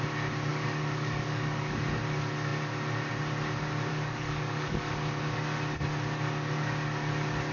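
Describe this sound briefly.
Tritoon boat's outboard motor running at a steady cruising speed of about twenty miles per hour, an even engine drone that holds its pitch, over an uneven low rumble.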